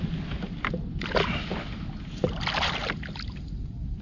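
Wind rumbling on the microphone, with water lapping against a kayak hull and a few short knocks and rustles from handling on board.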